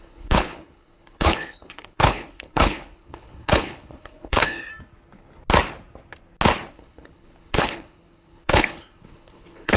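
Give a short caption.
Pistol shots.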